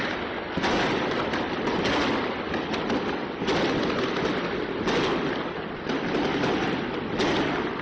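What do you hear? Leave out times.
Heavy small-arms gunfire in an armed clash: several weapons firing rapid shots and automatic bursts that run almost without a break.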